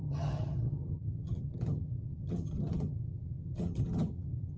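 Irregular soft knocks and thumps over a low steady hum.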